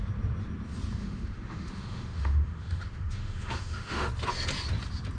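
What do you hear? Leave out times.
Scattered light clicks, taps and rustling as a serpentine drive belt is worked by hand around the engine's pulleys, over a steady low hum.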